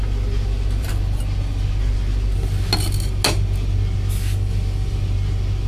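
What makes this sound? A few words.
enamel plate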